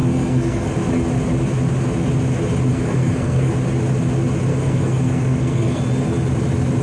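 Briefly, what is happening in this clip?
Turboprop engines and propellers of an ATR 72-500 heard from inside the cabin while taxiing: a steady drone made of a low hum and several steady tones, unchanging throughout.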